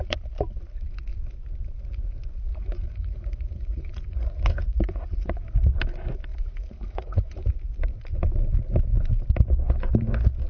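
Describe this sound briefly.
Underwater sound picked up by a submerged camera: a steady low rumble of moving water, with scattered sharp clicks and taps throughout.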